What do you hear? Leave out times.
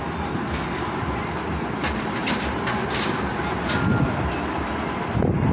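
Steady din of construction machinery running.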